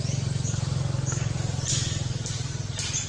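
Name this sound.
engine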